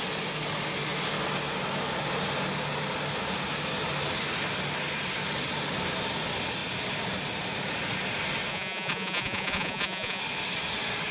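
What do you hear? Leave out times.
Boeing 737-800's CFM56 turbofan engines running at taxi power as the airliner rolls onto the runway.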